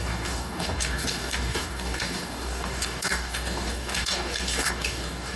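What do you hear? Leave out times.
Stainless-steel bowl and plates clinking as curry is tipped onto a plate.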